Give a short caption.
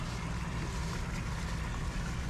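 Steady low hum of boat machinery running at the dock, with a few light scuffs of a dock line being worked on a cleat.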